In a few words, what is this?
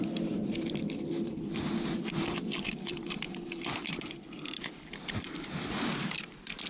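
fishing tip-up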